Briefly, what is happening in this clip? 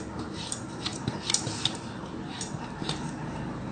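Scattered light clicks and clinks over faint room tone: a dozen or so sharp, brief ticks at irregular intervals.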